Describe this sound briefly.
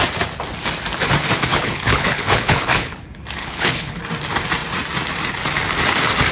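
Plastic zip-top bag crinkling and rustling as zucchini strips are shaken inside it with grated Parmesan and dried herbs to coat them.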